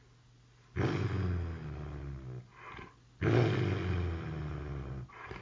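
Belgian Malinois giving two long, low growling grumbles, each starting loud and trailing off, with a shorter, higher sound just before each. This is the dog's drawn-out attention-demanding grumbling, a 'tantrum' for kisses rather than aggression.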